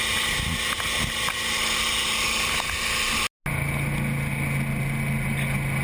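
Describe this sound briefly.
Supercharged V8 inboard of an Eliminator Daytona speedboat running at speed, a high whine over rushing wind and water.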